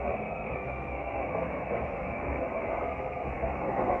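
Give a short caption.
Subway train running, heard from inside the car.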